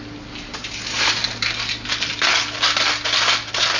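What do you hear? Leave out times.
Hand salt grinder being twisted over a pan.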